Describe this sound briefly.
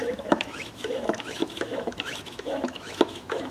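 Hand pump of a garden pressure sprayer being worked to push automatic transmission fluid into the gearbox.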